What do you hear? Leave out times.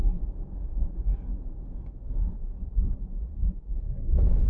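Low, steady road rumble inside a moving car's cabin.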